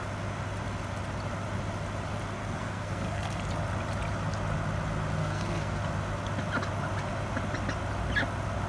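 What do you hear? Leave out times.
Ducks bathing in a shallow plastic tub of water: scattered small splashes and drips.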